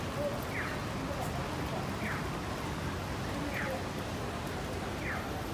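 Rain on a wet city street, a steady hiss of rain and traffic. A short falling chirp repeats about every one and a half seconds.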